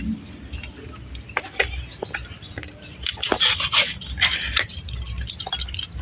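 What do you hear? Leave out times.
Pond mussel shells clicking and scraping against the steel blade of a boti as the meat is cut out. Quiet, scattered clicks with a few short scrapes.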